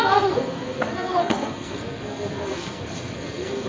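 Shouted calls from players: one loud call falling in pitch at the start, a shorter call about a second later, and a single sharp knock about one and a half seconds in, over steady outdoor background noise.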